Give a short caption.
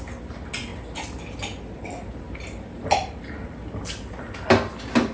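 Scattered light clicks and knocks of mugs and a metal plate handled on a metal tray table during a meal.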